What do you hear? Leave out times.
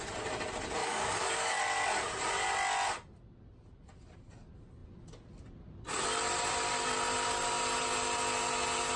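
Jigsaw cutting through white plastic pipe. It runs in three spells.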